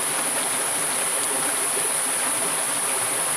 種瓜坑溪.桃米里Puli Township - In streams
The sound of the river
Zoom H2n MS+XY +Spatial audio